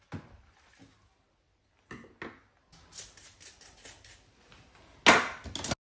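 Small metal bicycle parts knocking and clinking as they are scrubbed by hand in a steel sink of soapy water. Near the end a stiff brush scrubs a pedal in quick strokes, the loudest sound, which then cuts off suddenly.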